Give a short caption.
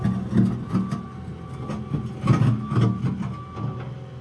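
Caterpillar 236 skid steer working dirt: its diesel engine runs steadily under load with a whine from the hydraulics.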